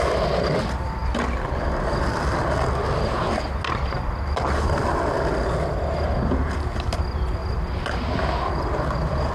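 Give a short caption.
A skateboard rolls on concrete, its wheels making a steady rumble. About nine sharp cracks stand out as the board is popped for nollies and slaps back down on landing.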